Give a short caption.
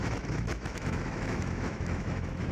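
Violent storm wind of about 29 m/s buffeting the microphone in a dense, steady rush with crackling gusts, over heavy surf breaking on the rocks.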